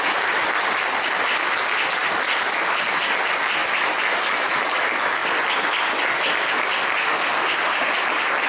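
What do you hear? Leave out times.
Audience applauding steadily after a choir's performance.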